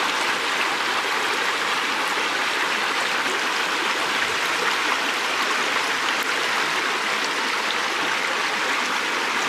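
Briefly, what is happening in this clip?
Shallow mountain stream running over a stony bed: a steady, even rush of water that holds the same throughout.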